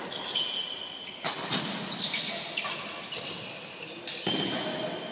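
Badminton rally: rackets striking the shuttlecock in several sharp hits, the loudest about four and a half seconds in, with short high squeaks of shoes on the court floor between them and a reverberant hall echo.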